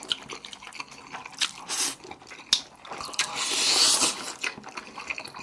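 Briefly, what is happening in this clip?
Close-miked eating sounds: black-bean sauce instant noodles slurped in several long, wet slurps.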